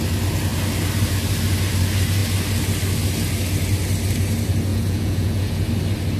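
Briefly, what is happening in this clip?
N-scale model train running on the track: a steady low electrical hum.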